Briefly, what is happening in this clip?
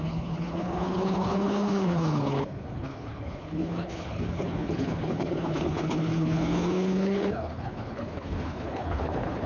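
Car engines revving over and over as cars drive slowly past.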